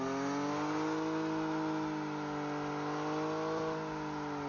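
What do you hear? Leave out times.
BMW E36 doing a burnout: the engine revs high in repeated surges, climbing and dropping back, while the rear tyres spin and squeal.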